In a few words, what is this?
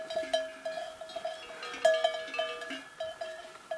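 cowbell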